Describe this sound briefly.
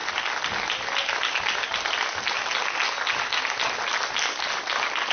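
Theatre audience applauding.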